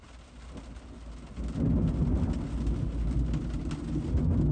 Sound effects > Natural elements and explosions
Medium Rain on Jeep Roof - Interior 2
Medium rain on roof of Jeep Wrangler, including some thunder. Interior recording.
vehicle, weather, raining, raindrops, rain